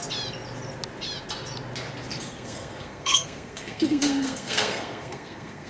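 Caged Alexandrine parakeets giving scattered short, high chirps and squeaks, with a few sharp clicks between them.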